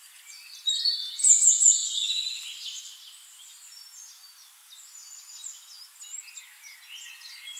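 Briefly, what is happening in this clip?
Songbirds singing.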